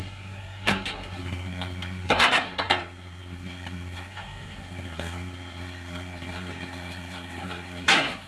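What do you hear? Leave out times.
Heavy diesel earthmoving machinery running.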